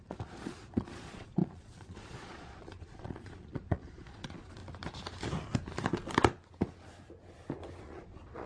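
Paper wrapping torn off a cardboard shipping box and the box flaps opened by hand: tearing, crinkling and rustling with short sharp clicks, busiest about five and a half seconds in.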